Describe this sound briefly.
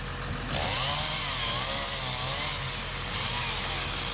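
John Deere 3650 tractor's six-cylinder diesel engine running steadily while it drives a hydraulic log-loading crane.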